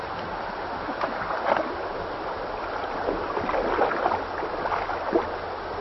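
Soft water splashes and lapping around a canoe on a slow creek: a few faint dips a second or two apart over a steady wash of noise.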